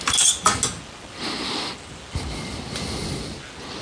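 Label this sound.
vacuum tube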